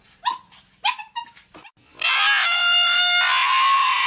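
A frightened dog yelping: three short rising yelps, then a long, loud, high-pitched scream lasting about two and a half seconds that fades at the end.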